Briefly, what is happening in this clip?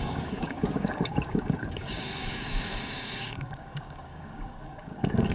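Scuba diver breathing through a regulator underwater.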